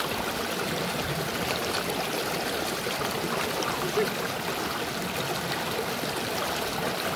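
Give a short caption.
Shallow mountain stream rushing steadily over rocks and a small cascade, with a few light metal clinks of a spoon in a steel pot.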